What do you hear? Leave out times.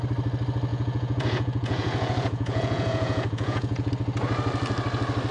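Quad (ATV) engine idling steadily, with a few light clicks and knocks over it.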